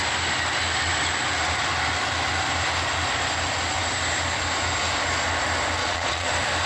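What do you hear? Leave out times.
Freight train led by three KiwiRail diesel-electric locomotives, a DFB and two DC class, passing at speed.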